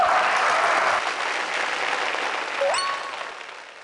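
Applause, slowly fading toward the end, with two brief rising tones heard over it, one near the start and one about three seconds in.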